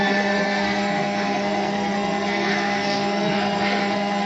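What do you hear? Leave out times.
Steady hum of a running household appliance, holding several fixed tones, with faint running tap water and splashing of hands being washed under it.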